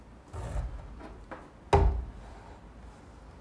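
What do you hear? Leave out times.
Handling knocks as a router is set on a hardwood slab.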